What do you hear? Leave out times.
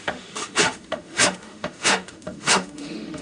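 A carving gouge cutting into a spruce cello top during rough arching.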